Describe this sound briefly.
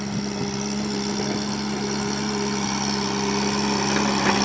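Kubota farm tractor's diesel engine running steadily under load as it pulls a disc plow.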